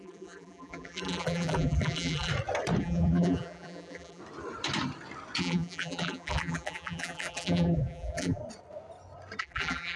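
Skateboard wheels rolling over concrete, a rough rumble that rises and falls, followed from about the middle onward by several sharp clacks of the board's deck and wheels hitting the ground.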